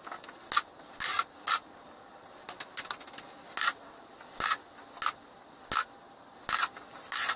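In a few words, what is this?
magnetic balls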